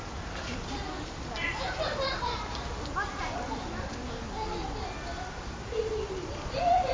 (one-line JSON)
{"title": "berlin wall of sound-heidkampgraben. j.dickens 020909", "latitude": "52.47", "longitude": "13.48", "altitude": "37", "timezone": "Europe/Berlin"}